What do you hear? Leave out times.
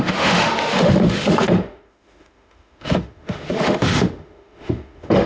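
Cardboard laptop box and foam packing being handled.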